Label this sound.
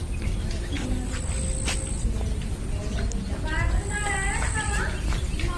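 voices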